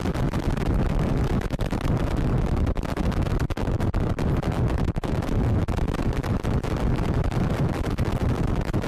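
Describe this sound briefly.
A 2007 Yamaha Vixion motorcycle ridden at about 60 to 80 km/h, heard as wind rushing over the microphone with the bike's 150 cc single-cylinder engine running beneath it. A steady, even rush of noise, heaviest in the low end.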